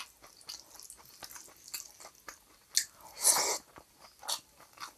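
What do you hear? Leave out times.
Close-miked chewing of rice and chicken curry eaten by hand: a rapid run of wet mouth clicks.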